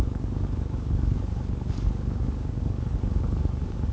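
Steady low rumble of background noise with no speech.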